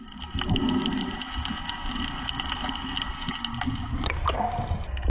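Underwater sound picked up by a submerged camera: a steady, muffled low rumble of water with scattered small clicks and a faint steady high whine. It begins after a brief dropout at the very start.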